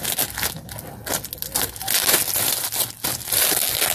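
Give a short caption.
A parcel with a dress inside being unboxed: its packaging torn and crinkled in irregular bursts with short pauses between.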